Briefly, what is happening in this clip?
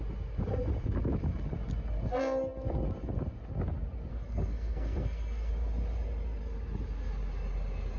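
V/Line N class diesel-electric locomotive.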